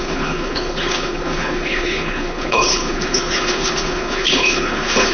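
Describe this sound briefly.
Metal forks clinking and scraping against ceramic bowls during a meal. There are a few scattered clinks.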